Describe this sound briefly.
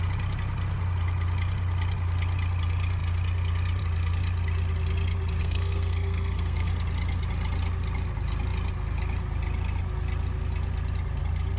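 Engine of a Pettibone rough-terrain mobile crane running steadily, with a deep low hum, while the crane holds a load on its hook.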